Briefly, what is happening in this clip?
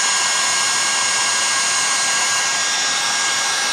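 Heat gun running continuously: a steady rush of blown air with a constant high whine from its fan motor. It is heating an aluminium chainsaw crankcase so the bearing seat expands for assembly.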